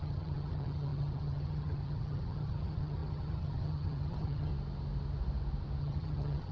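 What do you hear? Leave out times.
Steady engine drone and road noise inside a moving car's cabin, a low hum with a constant hiss of tyres and air, unchanging throughout.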